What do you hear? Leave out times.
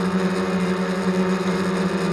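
Quadcopter drone's propellers humming steadily at a constant pitch while it flies.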